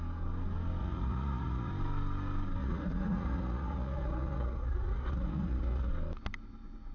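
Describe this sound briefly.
Suzuki SV650S's 650 cc V-twin engine running under way on the road, its pitch rising and falling.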